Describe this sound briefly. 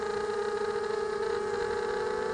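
Electric motors and propellers of a small multirotor drone, heard from its onboard camera: a steady whine whose pitch wavers as the motors change speed.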